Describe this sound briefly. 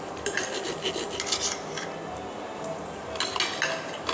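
Metal fork and steak knife clinking and scraping on a ceramic plate while cutting and picking up food: scattered light clicks and scrapes.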